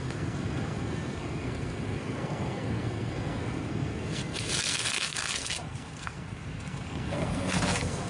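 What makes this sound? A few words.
paper receipt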